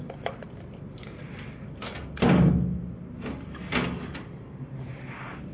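A single heavy knock about two and a half seconds in, with a few lighter knocks and clicks before and after it, over a low steady hum.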